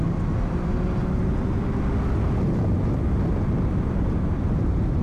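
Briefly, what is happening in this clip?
Kawasaki Ninja 1000's 1043 cc inline-four accelerating hard under heavy wind rush.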